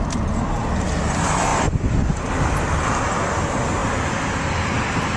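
Steady road traffic noise from cars passing on a multi-lane road, with a single short knock about one and a half seconds in.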